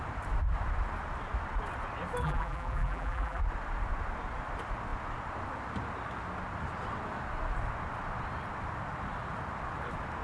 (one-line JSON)
{"title": "Calle Freud, Madrid, España - The parking sound", "date": "2018-11-29 19:15:00", "description": "This audio shows the different sounds that we can hear in the parking lot of the university campus located next to the train station.\nYou can hear:\n- Cars going in and out.\n- Doors of cars, opening and closening.\n- People talking far away.\n- Traffic noise far away.\n- Steps of people walking.\nGear:\n- Zoom h4n\n- Cristina Ortiz Casillas\n- Daniel Daguerre León\n- Carlos Segura García", "latitude": "40.54", "longitude": "-3.70", "altitude": "728", "timezone": "Europe/Madrid"}